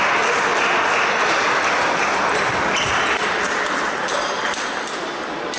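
Steady din of a busy table tennis hall, with scattered clicks of celluloid balls striking tables and bats from the many matches in play. It eases slightly after about four seconds.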